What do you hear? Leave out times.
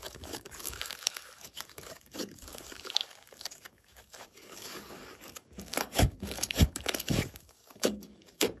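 Hands squishing, stretching and kneading glossy slime: a steady run of irregular sticky clicks, pops and crackles.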